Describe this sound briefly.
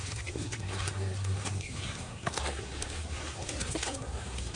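Wet mud and water sloshing and trickling as muddy water is scooped by hand with bowls and tipped into woven baskets, with many scattered short knocks and clicks.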